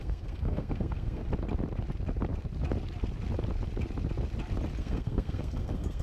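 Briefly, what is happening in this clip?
Wind buffeting the microphone of a GoPro action camera on a moving mountain bike: a loud, steady low rumble.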